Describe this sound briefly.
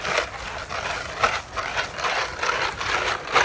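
Quick, irregular footsteps swishing and rustling through grass and dry fallen leaves, as on a run across a leaf-covered lawn.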